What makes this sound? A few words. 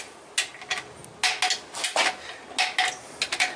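ratchet wrench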